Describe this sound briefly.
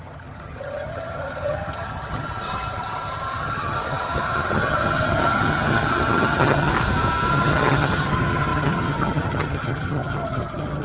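Low street-traffic rumble while the Sur-Ron electric bike stands at the crossing.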